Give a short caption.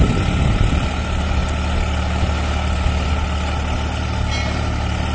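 Solis Yanmar 5015 tractor's three-cylinder diesel engine running steadily while pulling a cultivator through the soil.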